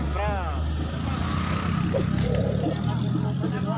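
A motor scooter's engine running close by as it rides through a crowd, a steady low hum under street noise, with men's voices calling out in the first second.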